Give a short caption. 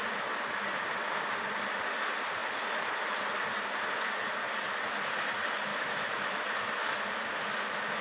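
Textile machinery running with a steady, loud mechanical din: a sectional warping machine winding warp yarn from the creel onto its drum.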